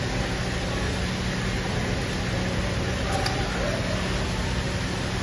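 A steady low mechanical hum with a constant hiss over it, unchanging throughout.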